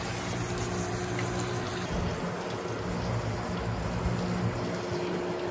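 Steady rush of running water, as from a tap or hose, with a faint low hum underneath.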